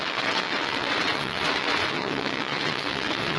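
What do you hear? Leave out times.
Steady, loud rush of flash-flood water pouring down a paved street.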